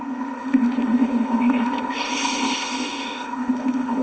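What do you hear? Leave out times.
Scuba regulator breathing heard underwater.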